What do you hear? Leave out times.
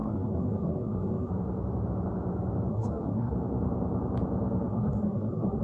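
Steady low roar of industrial machinery at the Casting Solutions foundry, a drone with several steady tones layered in it, which the uploader puts down to failing equipment.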